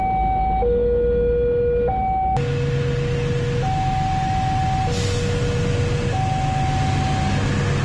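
Railway level-crossing warning alarm sounding a steady two-tone high-low signal, each tone held about a second. From about two seconds in, a diesel locomotive's engine runs beneath it as the train comes through the crossing.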